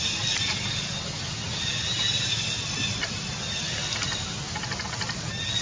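Steady, high-pitched insect chorus droning without a break, the kind cicadas make in a tropical forest canopy, with a faint low rumble beneath it.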